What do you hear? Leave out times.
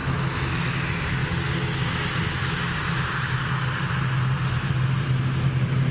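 ATR 72's twin Pratt & Whitney PW127 turboprops at taxi power.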